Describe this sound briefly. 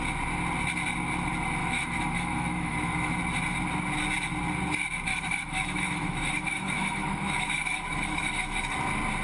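Off-road race truck's engine running hard at fairly steady revs, heard loud and close from an onboard camera, with constant rumble and noise from the truck.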